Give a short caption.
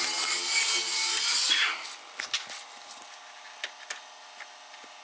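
A power tool's electric motor runs steadily with a whining hum.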